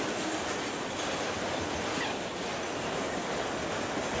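Freight train of autorack cars rolling past, its steel wheels making a steady noise on the rails with faint clicks over the rail joints.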